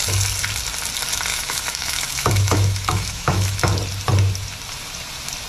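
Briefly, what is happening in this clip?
Sliced onions and dried red chillies sizzling in hot oil in a kadai, with a steady frying hiss. A steel ladle stirs them, scraping and knocking against the pan in several short bursts.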